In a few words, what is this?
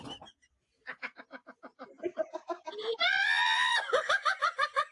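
laughter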